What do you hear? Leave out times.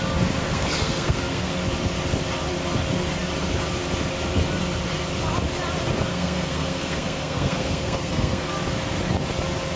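Pontoon boat's outboard motor running steadily under way, a constant hum under the rush of wind and water.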